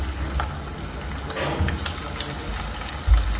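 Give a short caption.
Spinach-and-gram-flour kofta balls deep-frying in hot oil in a kadhai.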